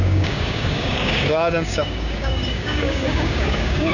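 Street noise with a bus engine idling close by: a low rumble that drops away about half a second in. A voice speaks briefly in the middle.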